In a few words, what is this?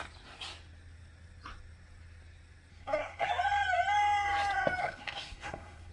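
rooster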